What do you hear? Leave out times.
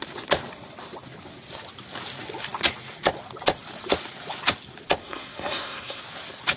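Heavy knife chopping fresh leafy pig fodder against a sack laid on the ground.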